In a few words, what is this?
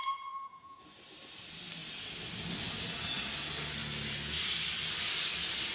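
steam locomotive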